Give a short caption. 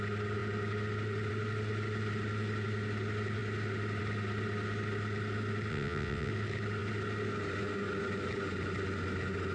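Simson Schwalbe KR51/2 scooter's 50 cc two-stroke single-cylinder engine running steadily under way, heard from on board. Its pitch rises and falls gently with the throttle.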